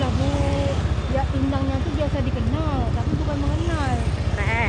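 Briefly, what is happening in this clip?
Motorcycle engine running steadily on the move.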